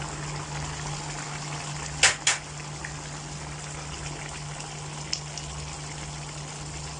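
Sweet and sour tomato sauce bubbling in a frying pan as it is stirred with a spatula, over a steady low hum. Two sharp knocks come close together about two and a half seconds in.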